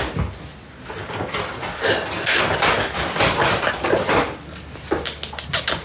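Young puppies squirming while being held, with a cluster of short rustling and squeaky puppy noises in the middle, then a few sharp clicks near the end.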